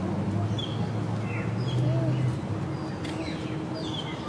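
Birds chirping in the background: short high chirps and a few quick downward-sweeping calls every second or so, over a low steady hum.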